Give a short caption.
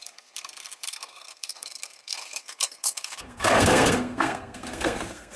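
Quick, light metallic ticking as a screwdriver backs a screw out of a gas range's thin steel rear panel.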